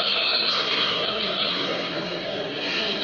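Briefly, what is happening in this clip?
Steady store background noise.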